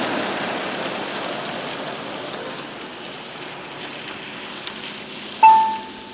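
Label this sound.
piano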